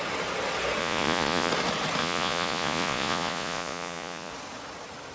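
Model train running fast past on metal track, the rolling noise of its wheels and motor swelling to a peak about one to three seconds in, then fading as it moves away.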